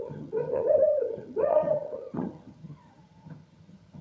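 A man laughing in high-pitched, squealing bursts, three of them, dying away about two and a half seconds in, followed by faint handling noise.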